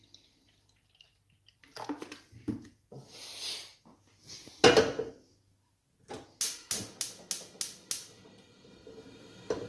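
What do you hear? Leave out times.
Milk poured from a plastic bottle into a stainless steel pot, with knocks and clatter of the bottle and pot on the counter.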